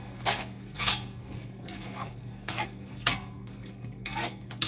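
Spatula scraping and knocking against a wok as vegetables are stirred through a thin sauce, in irregular strokes about once or twice a second.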